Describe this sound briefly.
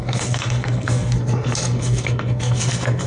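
A sheet of paper being folded and creased by hand on a tabletop: scattered crinkles, rubs and crackles.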